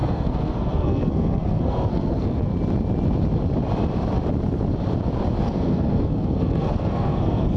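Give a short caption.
Steady rush of airflow over the microphone of a camera riding on an RC glider in flight, with faint whistles that slide up and down in pitch.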